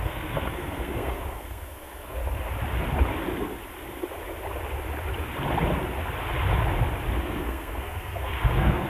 Jūrmala, Latvia, hydrophone in the sand
hydrophone in the beach's sand, near seashore